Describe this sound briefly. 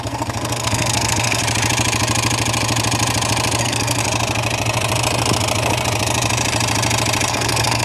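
Yamaha Viking side-by-side's single-cylinder engine running as it drives over snow, a steady pulsing rumble with a few sharp clicks.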